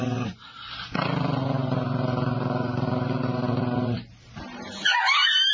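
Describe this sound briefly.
A small dog growling in two long, steady stretches.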